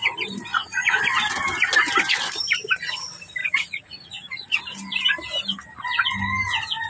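A flock of young chickens peeping and clucking in many short, quick calls, with a brief rustle about a second in and a longer held call near the end.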